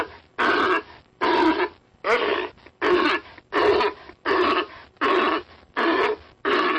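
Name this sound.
walrus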